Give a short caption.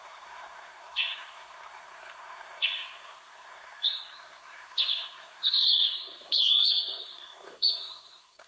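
Osprey calling.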